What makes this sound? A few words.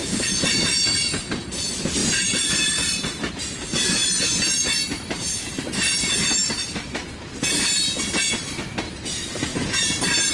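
freight train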